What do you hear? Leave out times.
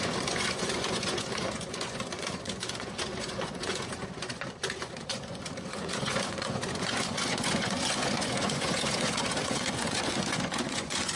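Child's ride-on toy tractor rolling along a cracked asphalt path: a steady mechanical whir with its hard plastic wheels rattling and clicking over the rough surface.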